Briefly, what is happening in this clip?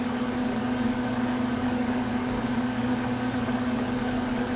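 A steady machine hum, a low drone with overtones, throughout.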